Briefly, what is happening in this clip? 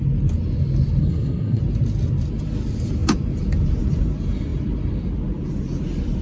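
Steady low rumble of a car driving along a road.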